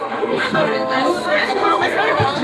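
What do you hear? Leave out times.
Speech only: several voices talking over one another, in the echo of a large hall.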